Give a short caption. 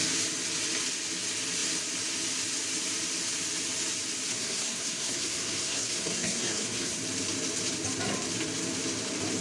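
Pork trotter and chicken pieces frying in a wok, a steady sizzle over a constant low hum.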